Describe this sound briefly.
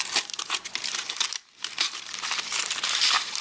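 Aluminium foil and a plastic bag crinkling as hands fold and press them around a small stack of soft candies, with many small crackles.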